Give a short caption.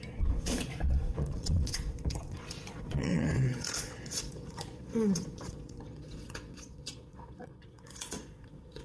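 Close-up eating of boiled crab: shells cracking and crunching, and meat being chewed and sucked from the legs, in irregular short snaps and clicks.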